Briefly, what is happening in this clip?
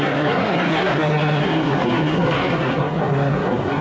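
World War II piston-engined fighter aircraft in flight, their engines droning loudly with the pitch sliding up and down as they manoeuvre.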